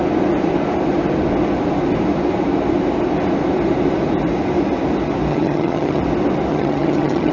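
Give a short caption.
Steady drone inside the cabin of a Boeing 737-800 taxiing on the ground, its CFM56-7B engines at idle.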